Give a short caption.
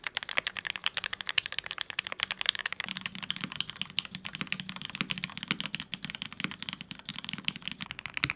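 Fast, continuous typing on a series of custom mechanical keyboards.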